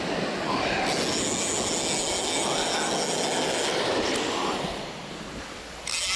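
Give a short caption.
A fly reel buzzing in several long runs while a hooked snook is fought on a bent fly rod: the fish is pulling or giving line. Surf washes on the beach, with wind on the microphone.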